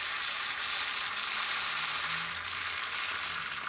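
Activated charcoal granules pouring from a packet through a silicone funnel into an air-filter tube, a steady hissing trickle that tapers off near the end.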